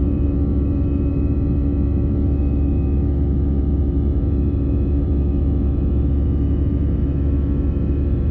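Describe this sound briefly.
Steady jet engine noise of an AirAsia Airbus A320-family airliner heard inside the cabin beside the wing, during the climb after takeoff. It is a deep, even rumble with several steady whining tones above it.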